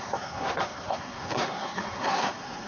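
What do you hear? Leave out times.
Small cardboard product boxes being handled.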